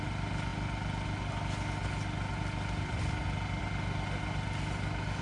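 An engine running steadily at a constant speed, an even low hum with no change in revs.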